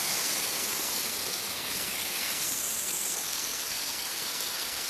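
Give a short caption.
Fast forest stream rushing over rocks close by.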